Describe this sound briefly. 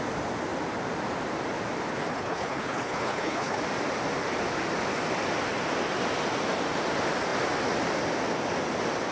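Pacific Ocean surf breaking and washing up a sandy beach: a steady, unbroken roar.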